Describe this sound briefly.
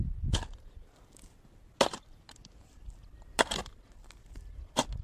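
A long-handled shovel blade strikes into dry, clumpy soil as a hole is dug by hand.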